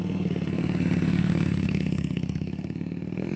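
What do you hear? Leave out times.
Harley-Davidson Twin-Cooled 103 cubic inch V-twin motorcycle engine running and being revved.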